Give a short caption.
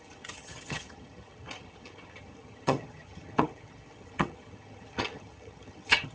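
Tarot cards being handled: a short rustle.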